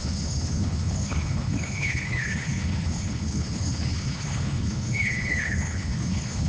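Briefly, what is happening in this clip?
Outdoor ambience: an insect chirping in a steady pulsing rhythm.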